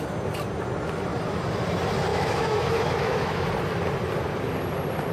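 Road traffic noise, with a pickup truck driving close past; its engine and tyre noise swells about halfway through and then eases.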